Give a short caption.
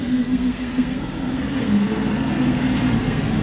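An engine running steadily with a held hum.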